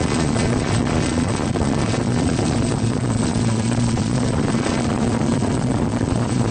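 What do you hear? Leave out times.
Multirotor drone's motors and propellers humming steadily as heard from its own on-board camera, with a rushing noise of air over the microphone.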